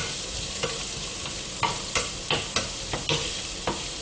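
Chopped onion and asparagus frying gently in butter in a nonstick frying pan with a steady soft sizzle, stirred by hand; the utensil knocks lightly against the pan about ten times at uneven intervals.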